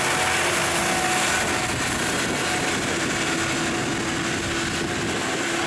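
Case IH Puma 240 CVX tractor's six-cylinder diesel engine running hard under load as it pulls a 15-tonne trailer past. A steady engine tone grows stronger a few seconds in.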